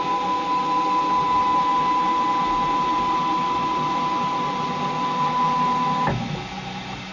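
Ooznest WorkBee CNC's X-axis stepper motors whining at one steady pitch as the router carriage travels along the axis, then stopping abruptly with a click about six seconds in. This is the X axis homing to its newly replaced limit switch.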